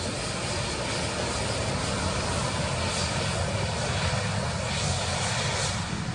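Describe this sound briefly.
Airbus A350's Rolls-Royce Trent XWB turbofan engines running as the airliner rolls along the runway.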